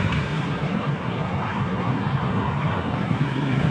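Steady motor-vehicle and road-traffic noise with a low engine hum, with no distinct event standing out.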